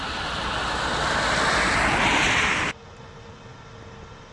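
A car approaching on a wet road, its tyre hiss growing steadily louder, then cut off suddenly about three seconds in. A much quieter road background with a faint steady hum follows.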